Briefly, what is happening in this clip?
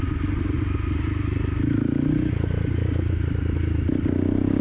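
Dual-sport motorcycle engine ridden off-road, its revs rising and falling over and over as the rider works the throttle and gears, with knocks and rattles from the bike over the rough track.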